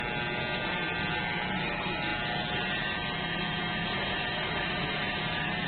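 Corded electric hair clippers running with a steady buzz as they trim hair.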